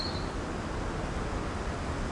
Ploumanach, France - Birds at sunset, sea and wind
Couché du soleil à Ploumanach oiseaux, mer et vent dans les arbres
Ploumanach, Sunset between the trees, waves and wind .It's Cold
/Oktava mk012 ORTF & SD mixpre & Zoom h4n
Perros-Guirec, France, 4 March 2015, ~23:00